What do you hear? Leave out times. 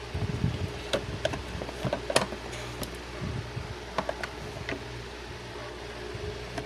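Steady low mechanical hum, like a fan, with scattered light clicks and a few soft knocks.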